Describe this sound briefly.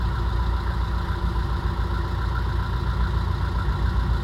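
Hire cruiser's inboard diesel engine running steadily at cruising speed, heard from the helm.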